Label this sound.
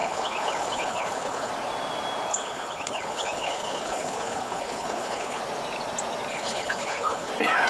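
wild turkey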